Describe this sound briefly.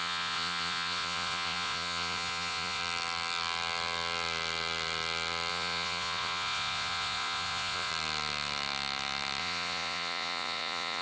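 1946 Super Cyclone .604 (10cc) spark-ignition two-stroke model engine running steadily on a 14x6 propeller at about 6,300 rpm.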